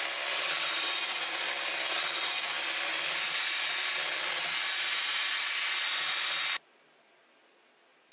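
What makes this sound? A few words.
electric motor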